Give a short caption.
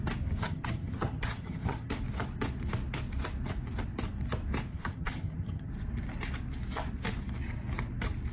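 Tarot cards being shuffled by hand.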